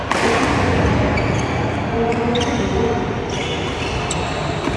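Badminton doubles rally: sharp racket strikes on the shuttlecock and short shoe squeaks on the wooden court floor, over a steady noisy background.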